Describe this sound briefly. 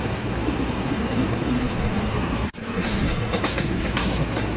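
Gas burner running with a steady rush under a large iron kadhai, while a metal spatula scrapes and clinks against the pan as a batch of poha is tossed and mixed.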